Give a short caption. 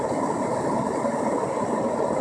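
Gas blowtorch burning at full, a steady rushing flame noise as it fires into the opening of a small brick furnace to heat aluminium towards melting.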